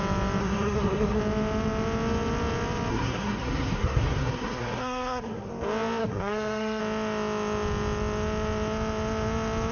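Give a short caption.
Modified mini stock dirt race car's engine heard from inside the car, running hard. Its pitch sinks as the driver eases off and climbs again as he gets back on the throttle, several times over.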